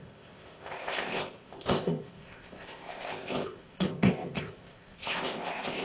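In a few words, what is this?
ladle pouring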